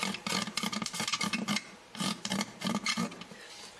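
Hand tool scraping old varnish off the bridge of a vintage Gibson L-00 acoustic guitar in quick back-and-forth strokes, about three or four a second. After a short pause about halfway, three more separate strokes follow.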